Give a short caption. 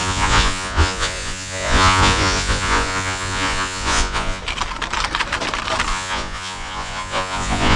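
Mountain bike ridden down a snowy trail: tyres rolling over snow and wooden features, with the chain and frame rattling and knocking over the bumps.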